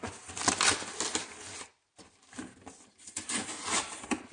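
Corrugated cardboard of a stapled-shut shipping box being ripped and pulled apart by hand, in irregular tearing and crackling strokes, with a short break of silence about two seconds in.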